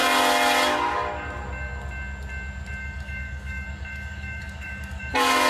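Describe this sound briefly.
Union Pacific SD70AH locomotive's air horn sounding two long blasts.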